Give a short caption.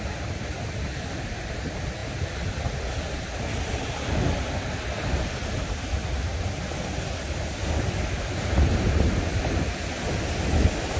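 Ocean surf breaking on the beach, a steady wash of noise, with wind buffeting the microphone in gusts that swell the low rumble several times.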